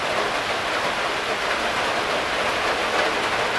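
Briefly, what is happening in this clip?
A steady, even hiss of background noise, with faint sounds of a child eating noodles with chopsticks.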